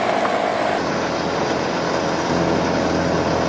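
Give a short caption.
Side-by-side UTV engine running at speed, its pitch shifting with the throttle.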